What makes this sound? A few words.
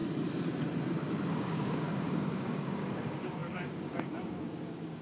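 SUV engine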